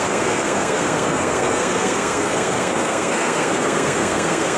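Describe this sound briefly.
Whitewater of a river rapid rushing steadily over rocks.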